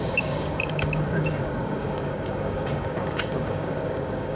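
A few small sharp clicks and taps over a steady low electrical hum, the loudest click about three and a half seconds in.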